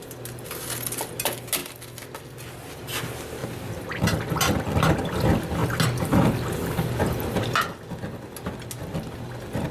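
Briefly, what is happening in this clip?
Hot tool steel quenched in a pan of oil.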